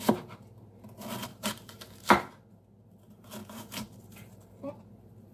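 Kitchen knife slicing through an onion onto a cutting board: a handful of separate, irregularly spaced cuts, the loudest a little under two and a half seconds in.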